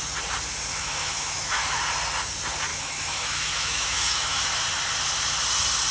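Hot-air plastic welding gun running, a steady hiss of compressed air blowing through its heated nozzle, with a faint steady low hum underneath.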